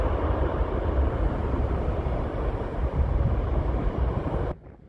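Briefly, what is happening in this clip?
Boeing 737 MAX 8 jet engines rumbling as the airliner slows on the runway after touchdown, with wind on the microphone.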